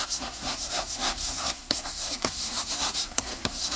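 Chalk writing on a blackboard: a run of short, scratchy strokes with a few sharper taps of the chalk against the board.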